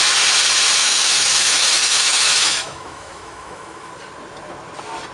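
Steam locomotive venting steam low at its front end with a loud, steady hiss that cuts off abruptly about two and a half seconds in, leaving only a faint background.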